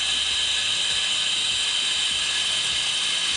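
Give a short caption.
Angle grinder with a tile-cutting disc cutting through ceramic wall tile: a loud, steady high-pitched whine over the rasp of the disc in the tile. It breaks off briefly a few times and resumes.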